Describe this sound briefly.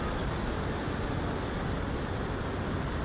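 Wind rushing over the microphone of an action camera riding on a flying RC plane, with the high whine of its brushless electric motor and propeller, a Turnigy D3536 1450kv spinning an 8x6 prop.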